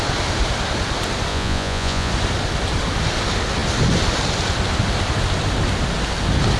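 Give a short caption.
Steady rushing noise of wind and sea, with wind buffeting the microphone in a low, fluttering rumble.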